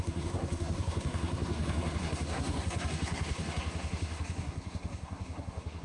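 Small engine of a park toy train running as it moves along, a steady rapid low chugging that eases off a little in the second half.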